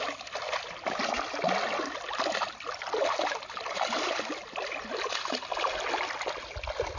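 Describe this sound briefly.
Water splashing and sloshing as a person wades through shallow water, the churning around the legs going on without a break.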